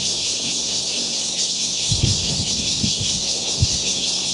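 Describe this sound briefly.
Steady, unbroken chorus of insects, high-pitched and even throughout, with a few soft low bumps now and then.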